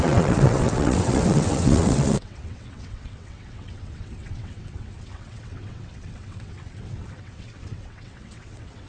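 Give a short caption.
Thunderstorm.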